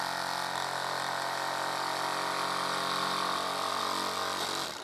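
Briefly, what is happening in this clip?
Handheld cordless saw cutting through a motorcycle saddlebag lid, its motor whine wavering in pitch as it is worked along the line.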